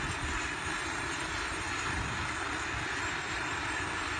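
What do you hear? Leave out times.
Small jet turbines of a jet-powered hoverboard running steadily, a loud, even rushing noise that holds the same pitch throughout.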